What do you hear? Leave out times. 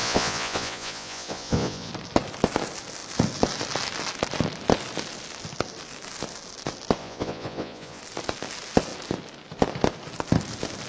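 Fireworks going off: an irregular stream of sharp bangs and pops, with stretches of crackling hiss.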